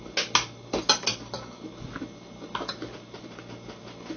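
Tableware clinking at a meal: a series of short sharp clicks and clinks on a plate and glass bowl, bunched together about half a second in, with a few more later. A faint steady low hum runs underneath.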